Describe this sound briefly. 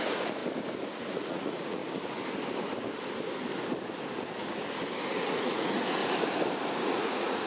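Ocean surf breaking and washing up a sandy beach, with wind buffeting the microphone.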